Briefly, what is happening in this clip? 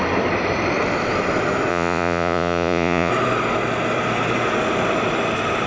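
Steady, dense din of a crowded exhibition hall, with no single sound standing out.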